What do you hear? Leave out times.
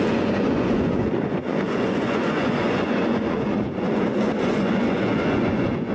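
Container freight train passing close by: loaded container flat wagons rolling past in a steady, loud rumble and clatter of wheels on the rails.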